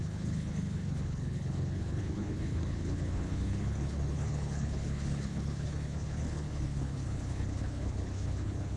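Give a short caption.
Kawasaki Brute Force 750 ATV's V-twin engine running under load through mud, its pitch rising and falling as the throttle opens and closes.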